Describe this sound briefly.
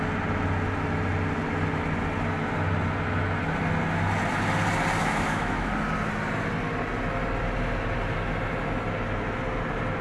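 New Holland TM150 tractor's diesel engine running steadily as the tractor drives, heard from inside the cab.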